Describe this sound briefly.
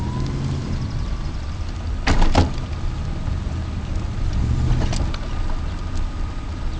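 Invacare TDX SP power wheelchair driving along pavement.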